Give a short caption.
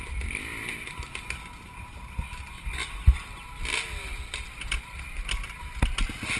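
Low rumble and sharp knocks and clatter close to a helmet camera, over dirt bike engines revving in the background.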